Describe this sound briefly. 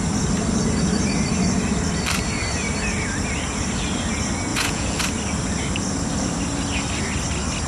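Outdoor bird and insect ambience: scattered short bird calls over a steady high insect buzz, with half a dozen sharp clicks.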